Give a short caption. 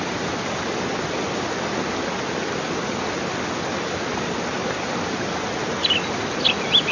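Small forest stream rushing steadily over rocks in a low cascade.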